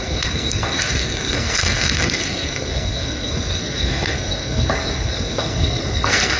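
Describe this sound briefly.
Insects chirring steadily at a high, constant pitch.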